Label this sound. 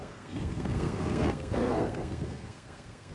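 clothing rustle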